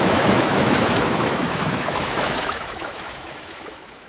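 Steady rushing water noise that fades away over the last two seconds and cuts to silence just before the end.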